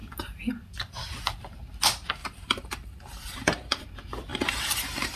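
Scattered small clicks and taps, with one sharp click about two seconds in, then paper rustling near the end as a paperback puzzle book is lifted and its pages flip.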